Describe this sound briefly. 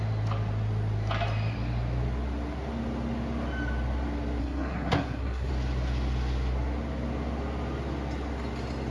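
2014 JCB 8061CTS midi excavator's diesel engine running steadily while the boom, arm and bucket are worked.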